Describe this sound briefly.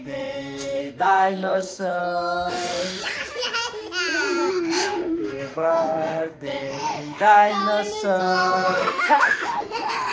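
Air squealing out of rubber balloons in a string of long buzzing tones, with children and a man laughing.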